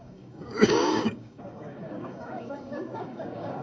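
Indistinct chatter of a crowd of people talking in a room, with one loud short vocal burst close to the microphone about a second in.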